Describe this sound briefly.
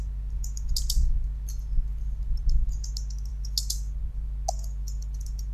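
Computer keyboard typing: irregular keystroke clicks in short runs, over a steady low hum.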